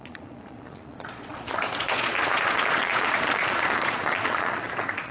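Audience applauding a speaker's introduction: the clapping starts about a second in, builds, and dies away near the end.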